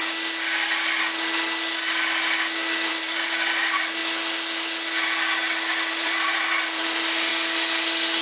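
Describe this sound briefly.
Belt sander running with a steady motor hum while a steel knife blank is ground against the moving belt. The grinding hiss swells and fades in repeated passes as the blade is pressed on and eased off.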